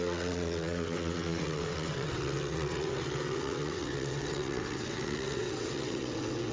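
Speedway motorcycles, 500 cc single-cylinder methanol-fuelled engines, racing around a dirt track. Several engines are heard at once, running loud and steady at race speed.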